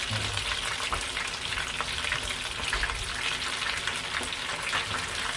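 Cornstarch-coated squid rings (calamari) deep-frying in hot oil: a dense, steady crackling sizzle of many small pops.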